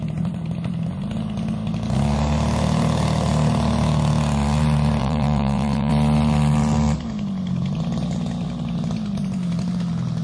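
Two-stroke grass-trimmer engine rigged as a long-tail boat motor, running steadily. About two seconds in it is throttled up and runs louder for some five seconds, then drops back suddenly to a lower, steady speed.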